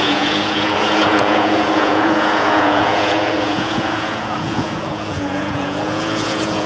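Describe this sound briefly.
Drift car in a long slide, its engine held at high revs while the rear tyres spin and squeal.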